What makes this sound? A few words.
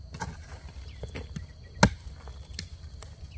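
chopping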